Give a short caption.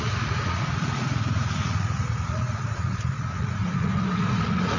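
A steady low engine hum that drifts slightly in pitch, with a thin steady whine above it. Three sharp clicks are spread through it.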